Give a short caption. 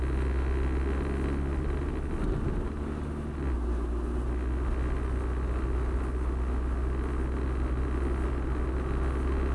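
Car interior noise while driving: a steady low rumble of engine and tyres on the road, heard inside the cabin, with a few faint steady hums above it.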